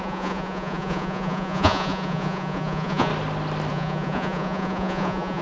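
Volleyball impacts: two sharp thuds about a second and a half apart, the first louder, as the ball is struck and comes down on the concrete court. A steady low hum sits under them.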